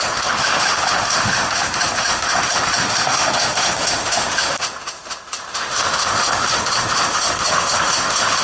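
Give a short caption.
Handmade 12 V DC model dual-power motor-ship engine running: home-wound coil motors driving popsicle-stick reduction gears, a flywheel and a propeller, giving a fast, even rattling clatter.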